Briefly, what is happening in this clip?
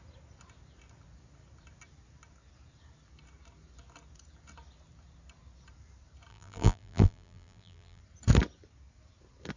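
Sharp metallic knocks and clinks as a small bird pecks and shifts about on the rim of a metal feeding pan.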